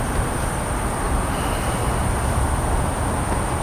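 Steady low rumble of distant city traffic with a continuous high-pitched insect trill over it.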